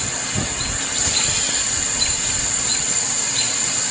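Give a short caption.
Insects trilling in the background.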